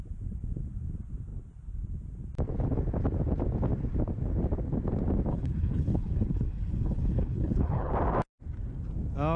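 Wind buffeting the microphone of a camera moving along a road, a loud, low rumble that gets louder about two seconds in and cuts out briefly just before the end.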